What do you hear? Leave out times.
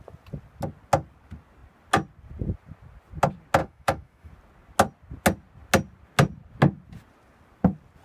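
Claw hammer driving nails into the wooden boards of an outhouse seat.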